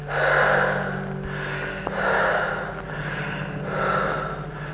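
A person breathing deeply in and out in three slow breaths, as told to during a medical examination, over the steady low hum of an old film soundtrack.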